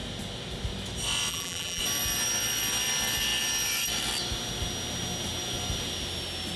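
Table saw cutting through a thin sheet of beadboard: over the saw's steady high whine, the blade cuts for about three seconds starting a second in. Afterwards the whine slowly drops in pitch, and a single sharp knock sounds near the end.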